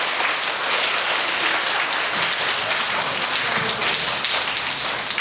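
Audience applauding: a dense, steady clatter of many hands clapping at once.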